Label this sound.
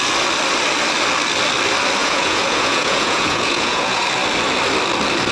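wood lathe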